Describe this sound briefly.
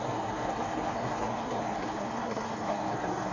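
Steady machine hum with a hiss.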